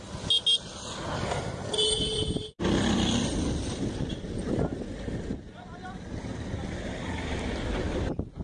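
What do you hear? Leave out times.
Outdoor sound in several cut-together pieces.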